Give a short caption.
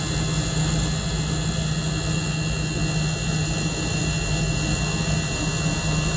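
Small ultrasonic cleaner running with a small liquid-circulation pump: a steady whine and hiss over a low hum, unchanging throughout.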